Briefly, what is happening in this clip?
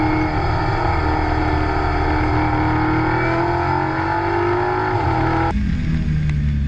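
VW Golf TCR race car's turbocharged four-cylinder engine accelerating hard.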